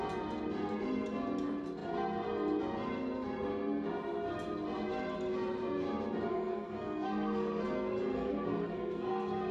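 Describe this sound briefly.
Church tower bells rung full-circle in English change-ringing style by a band of ringers on ropes. The bells strike one after another in a steady, unbroken run of overlapping rings, heard from the ringing chamber beneath them.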